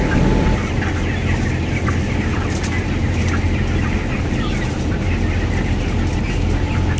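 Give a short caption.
A large flock of 27-day-old broiler chickens chirping and clucking in many short overlapping calls, over the steady low hum of the closed house's ventilation fans.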